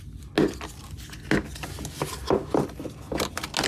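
Latches of a hard plastic Boldr watch case snapping open and the lid being handled: a series of sharp plastic clicks and knocks, the loudest about half a second in, at one and a half seconds and near the end.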